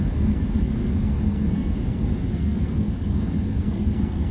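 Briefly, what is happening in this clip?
Steady low rumble of a jet airliner's engines and airflow heard from inside the passenger cabin, with an even hum underneath and no change in pitch or level.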